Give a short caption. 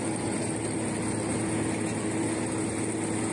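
Dynapac tandem road rollers running steadily as they compact fresh asphalt: an even engine drone with a steady hum.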